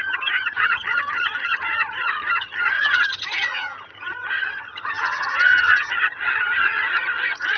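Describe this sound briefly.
A flock of birds calling, many calls overlapping.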